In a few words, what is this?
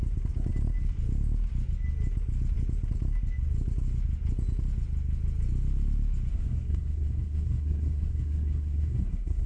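car engine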